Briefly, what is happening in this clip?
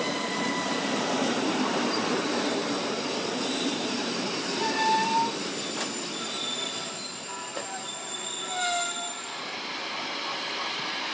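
Rhaetian Railway narrow-gauge passenger coaches rolling slowly through the station, wheels squealing: several high, thin squeal tones come and go over a steady rumble of the wheels on the rails.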